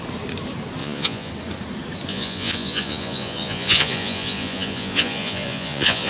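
A small bird chirping in a quick run of short falling notes over steady background noise. Four sharp clicks or knocks come through the second half and stand out as the loudest sounds.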